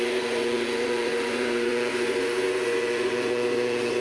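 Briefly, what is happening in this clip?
Backpack leaf blower's engine running at a steady speed: a constant droning hum with the rush of air from the blower wand.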